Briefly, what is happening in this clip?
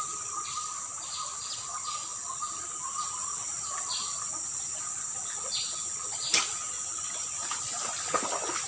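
Steady insect chorus in riverside vegetation.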